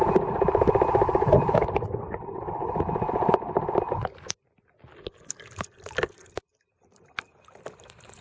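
Muffled water noise picked up by a camera held underwater: a dense rumble with rapid crackling that cuts off about four and a half seconds in. After it come scattered soft knocks and taps with short silences between them.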